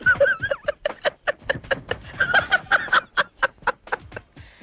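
A man laughing hard in quick repeated bursts, about four a second, stopping just before the end.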